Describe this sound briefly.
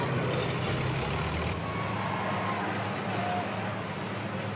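Model T Ford four-cylinder engines running, with crowd voices behind.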